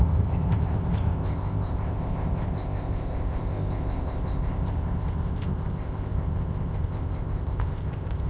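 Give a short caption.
Fishing boat's engine running steadily with a deep drone, over water from a deck hose gushing and splashing onto baskets of fish, with scattered knocks of baskets and fish.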